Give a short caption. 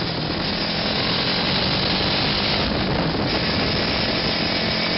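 The buggy's small air-cooled engine running steadily while driving along the road.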